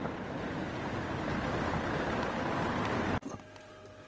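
Street traffic noise with a car driving past close by, ending abruptly about three and a half seconds in. Quiet indoor room tone with a faint steady hum follows.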